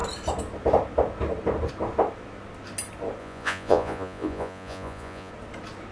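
Metal forks clicking and scraping against a ceramic serving platter while flaking baked sea bass off the bone: a run of faint, irregular light taps, a few sharper clinks about three to four seconds in, stopping around five seconds in.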